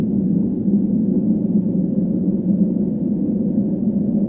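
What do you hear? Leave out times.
A steady low, humming drone with a couple of held pitches and no breaks or strikes.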